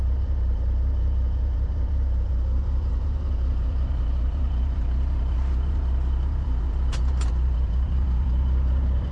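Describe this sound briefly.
Caterpillar inline-six diesel of a 1989 Peterbilt 379 idling steadily, a deep drone heard from inside the sleeper cab.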